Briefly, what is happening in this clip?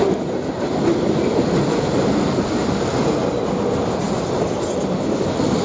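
Cars of a mixed manifest freight train rolling past at close range: a steady, loud rumble of steel wheels on rail with clickety-clack over the rail joints.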